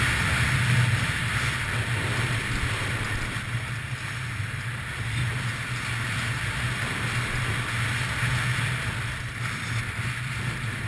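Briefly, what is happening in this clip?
Wind rushing over the camera's microphone while skiing fast downhill, mixed with the hiss and scrape of skis on packed snow.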